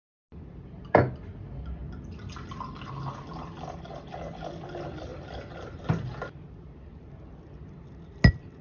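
White wine poured from a bottle into a stemmed wine glass, a splashing hiss lasting about four seconds with a knock near its end. Near the end, a single sharp, ringing clink of glass.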